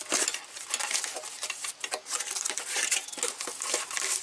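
Small cardboard box handled and its flaps pulled open, with irregular crackling and rustling of cardboard and packing.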